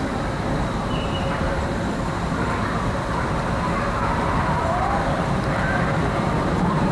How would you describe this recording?
As you descend this trail in the woods you would think something sinister is occurring off in the distance. Rest assured it is just sounds of delight from Six Flags Amusement Park and most prominently the Screamin’ Eagle roller coaster. When it opened in 1976 for America's Bicentennial it was noted by the Guinness Book of World Records to be the largest and fastest wooden roller coaster. The DeClue trail is in Greensfelder County Park part of the Henry Shaw Ozark Corridor.